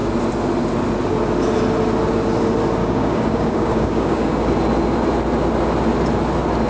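Steady running noise of a car driving on a paved road: engine hum and tyre roar, unchanging throughout.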